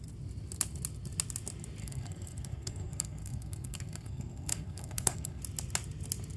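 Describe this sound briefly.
Wood fire burning in a fireplace, crackling with many irregular sharp pops and snaps over a steady low rumble.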